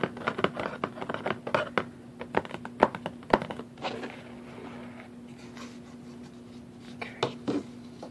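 Fingertips and nails tapping and scratching on a cardboard box lid: quick, irregular taps for about four seconds, then softer scratching, with a couple more taps near the end.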